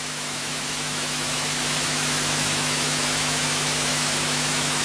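Steady electrical hiss with a low mains hum from the sound or recording chain, growing slightly louder over the first couple of seconds and then holding level.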